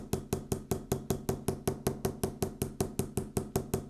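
Small riveting hammer tapping rapidly and evenly on the head of a copper wire rivet, about seven light strikes a second, smoothing a snag out of the rivet head.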